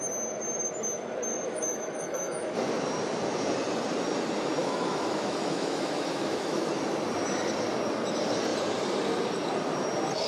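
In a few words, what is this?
RC model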